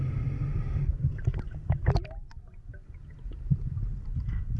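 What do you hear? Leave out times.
A scuba diver's regulator breathing, heard underwater.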